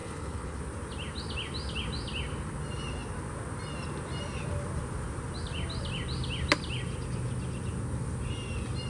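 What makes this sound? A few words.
honeybees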